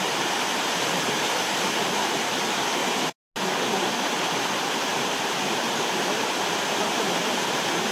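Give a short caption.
Water running steadily down the rock cascades of Bua Tong waterfall, an even rush with no change.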